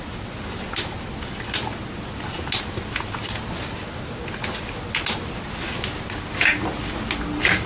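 Scattered sharp clicks, a dozen or so at an irregular pace, some in quick pairs, as a T15 Torx driver is worked on the screws of a Bosch 1617 router's housing, snugging them down by hand.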